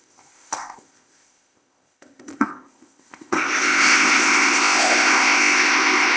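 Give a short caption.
A few light knocks and clicks.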